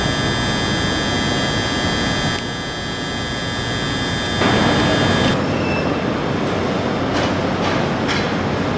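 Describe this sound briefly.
Tokyu 1000 series electric train standing at a station platform.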